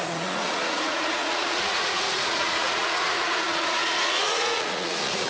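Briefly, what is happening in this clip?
A drift car's engine revving hard, rising and falling in pitch again and again as it is held on the limiter through the corners, with tyres squealing as it slides through the bend.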